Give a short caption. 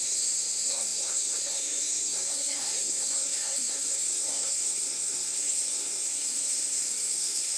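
Plasma spray gun running after ignition: a loud, steady hiss of the plasma jet.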